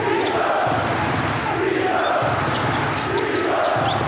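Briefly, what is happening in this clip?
Basketball game sound in an arena: the ball dribbled on the hardwood court and sneakers squeaking in short, high chirps, over a steady murmur of crowd voices.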